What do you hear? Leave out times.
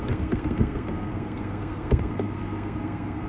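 Typing on a computer keyboard: scattered, irregular keystroke clicks as a short command is typed, over a faint steady hum.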